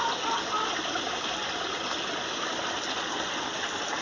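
Steady rush of running water from a backyard aquaponics system's circulating water flow.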